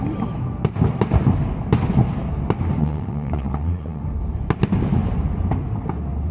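Aerial firework shells bursting: a string of sharp bangs about every second, over a steady low background rumble.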